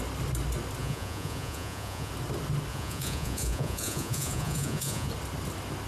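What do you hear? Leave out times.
Cut pumpkin wedges being handled and set into a perforated metal steamer basket, tapping and scraping against the plate and the metal.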